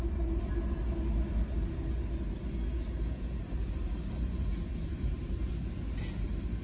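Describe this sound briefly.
Locomotive horn sounding four blasts.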